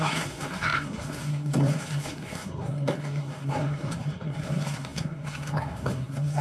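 Things being handled and shifted in a metal cupboard: scattered clicks and knocks, with one sharper knock about one and a half seconds in, over a steady low hum.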